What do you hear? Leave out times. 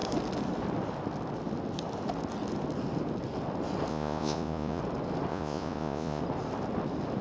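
Wind rushing over the microphone of a handlebar-mounted camera on a road bike moving at about 40 km/h: a steady low rumble, with a few faint clicks.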